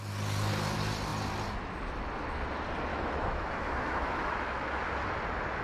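Steady roar of jet airliner engines, with a low hum through the first couple of seconds; the high hiss cuts off abruptly a little under two seconds in while the roar carries on.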